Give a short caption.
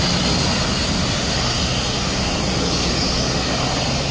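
Biman Bangladesh Dash 8-400 turboprop airliner taxiing, its engines and propellers running steadily with a high whine.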